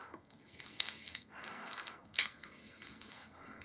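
Plastic wrapper of a Toxic Waste sour sweet crinkling and tearing as it is struggled open, in a run of sharp crackles and rustles, the loudest about two seconds in.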